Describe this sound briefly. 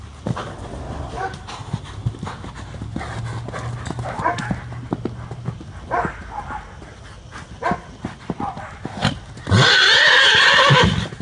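Appendix Quarter Horse running loose on an arena's dirt, with irregular hoofbeats throughout.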